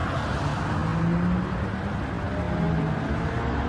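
Porsche 911's flat-six engine running at low revs as the car rolls slowly by, its pitch rising and dipping slightly.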